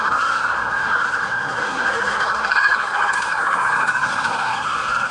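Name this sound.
police siren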